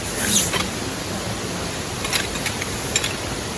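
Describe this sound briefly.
A fabric stuff sack being handled and unrolled on a ground sheet: a few short rustles and clicks.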